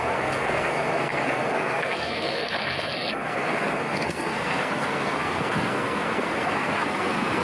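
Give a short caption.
Floodwater running along a street.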